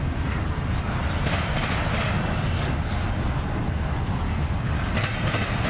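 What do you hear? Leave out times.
Intermodal freight train's container cars rolling past, steel wheels running on the rails: a steady loud rumble, with wheel clatter swelling now and then.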